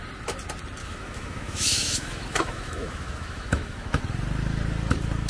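A cleaver or knife chopping grilled chicken on a thick wooden chopping block: about six sharp, irregular knocks. Under it runs a low road-traffic rumble that grows louder after about four seconds, with a short hiss about two seconds in.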